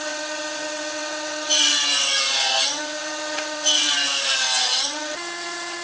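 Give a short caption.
Electric woodworking power tool running steadily and cutting wood in about ten short passes. Its motor pitch sags under load with each pass, and each pass adds a hissing cutting noise.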